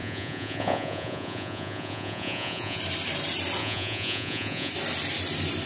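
Sliced onions and nigella seeds sizzling in hot oil in a kadai on a gas burner, stirred with a spatula. The sizzle grows louder about two seconds in.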